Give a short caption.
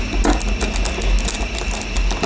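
Small screwdriver turning a tiny screw into the plastic back case of a DZ09 smartwatch: scattered light clicks and ticks.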